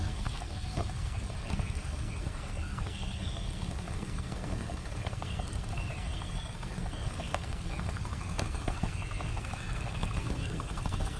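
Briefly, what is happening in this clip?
Shakespeare Agility baitcasting reel being cranked to retrieve a buzz bait: a fast run of light ticks for most of the stretch, over a steady low rumble.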